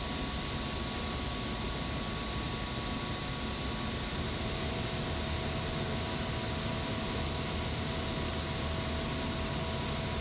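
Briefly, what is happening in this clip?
F-22 Raptor's jet engines running at idle, a steady rushing roar with a high whine, kept running while the jet is hot-pit refuelled.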